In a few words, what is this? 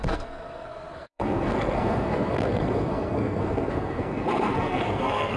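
impacts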